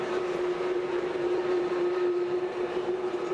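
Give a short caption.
Model train running on an exhibition layout, with a steady, even hum that holds one pitch over a continuous background hiss.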